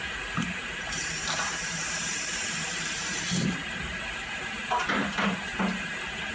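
Hot deionized water running from a hose into a glass filter crucible, a steady hiss lasting about two and a half seconds, as the fibre sample is rinsed. A few short knocks follow about five seconds in.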